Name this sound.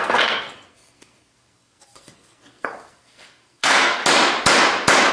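hammer on metal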